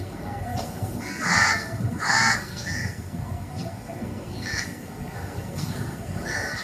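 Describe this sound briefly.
Short harsh bird calls.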